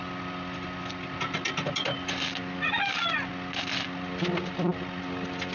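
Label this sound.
chicken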